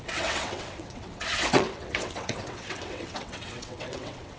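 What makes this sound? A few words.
shovel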